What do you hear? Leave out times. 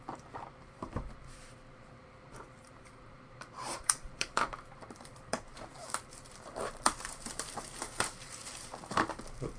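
Plastic wrapping being torn and peeled off a trading-card box by hand: irregular crinkling and rustling with scattered small clicks, and one sharp click late on.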